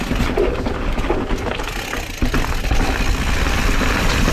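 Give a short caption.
Specialized Status 140 mountain bike being ridden down a dirt singletrack.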